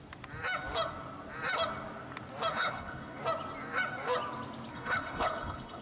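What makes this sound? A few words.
goose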